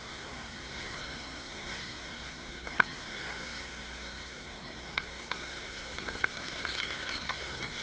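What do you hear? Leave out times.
Steady rushing hiss of a waterfall pouring into a river pool.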